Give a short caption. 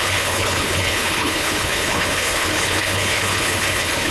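Band sawmill running, its blade cutting lengthwise through a teak slab: a steady mechanical noise over a low hum.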